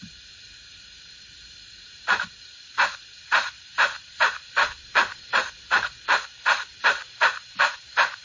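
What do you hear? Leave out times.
Sound decoder in a Heljan 009 model steam locomotive playing a Wheeltappers narrow gauge steam sound file through its small speaker.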